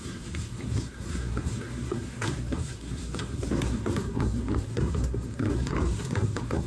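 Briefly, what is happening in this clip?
A plastic straw stirring thick whipped topping in a paper cup.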